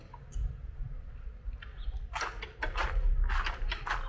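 A quick series of sharp clicks and rattles of a key and plastic catches being worked on a parked motor scooter, bunched in the second half, over a low rumble.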